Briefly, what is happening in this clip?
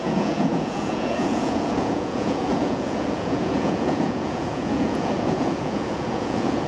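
Nagoya Municipal Subway 7000 series train running, heard inside the passenger car.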